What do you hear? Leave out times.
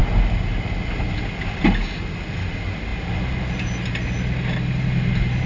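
Jeep Cherokee engine running at low revs, a steady low hum as the SUV crawls over rock.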